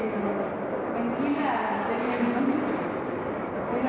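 A young woman speaking into a handheld microphone, her voice carried over steady background noise.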